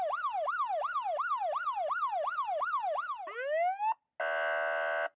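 Police siren in a fast yelp, sweeping up and down about three times a second, then one rising whoop. After a brief gap comes a short steady honk of about a second, which cuts off.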